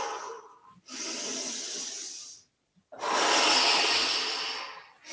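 A woman taking slow, deep breaths through the mouth, four long breaths in and out with short pauses between, every other one louder.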